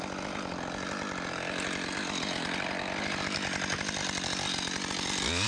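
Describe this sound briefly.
Chainsaw running.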